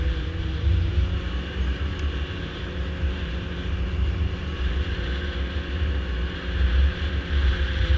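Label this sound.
snowmobile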